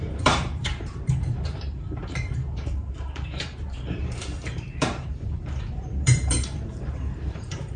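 A spoon clinking and scraping against a metal plate while eating, in scattered light taps and clicks a second or two apart, over a low steady hum.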